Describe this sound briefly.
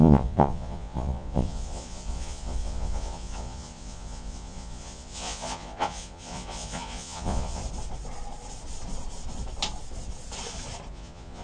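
Fine sandpaper rubbed back and forth along a painted steel lawnmower handlebar in runs of quick strokes with short pauses between, taking off light rust and roughening the old paint so new paint will grip.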